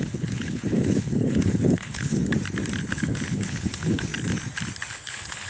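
Aerosol spray can hissing as a gloss spray coat is sprayed over a paper relief picture, while wind buffets the microphone in heavy, uneven low rumbles.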